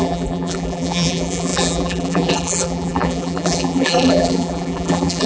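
Metal fork scraping and clinking against a food container during eating, with scattered short clicks and a sharper clack about three and a half seconds in.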